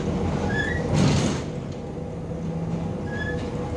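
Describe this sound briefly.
Cabin noise inside a moving MAZ-105 city bus: steady engine and road rumble.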